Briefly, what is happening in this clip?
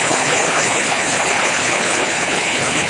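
Floodwater rushing fast along a street, a steady, unbroken rush of water.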